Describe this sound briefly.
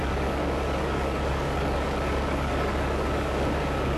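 Helicopter in flight: a loud, steady drone of the rotor and turbine engine, with a constant high whine running through it.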